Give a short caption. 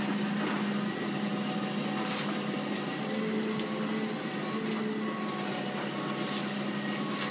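Demolition of a wooden house.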